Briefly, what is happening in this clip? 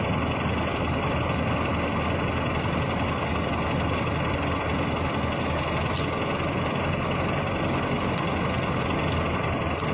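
Heavy diesel engine running steadily at a low, even speed.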